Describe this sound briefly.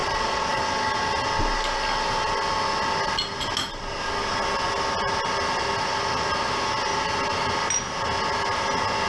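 Metal lathe running steadily, a constant hum and gear whine holding several fixed tones.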